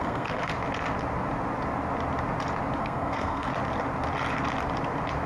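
Plastic wrapper of a Mr. Big chocolate bar crinkling in short, scattered crackles as it is torn and peeled open by hand, over steady background noise.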